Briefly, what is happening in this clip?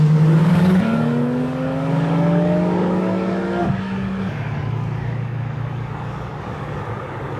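Several Porsche sports cars accelerating past one after another, their engine notes rising through the revs and dropping back at gear changes.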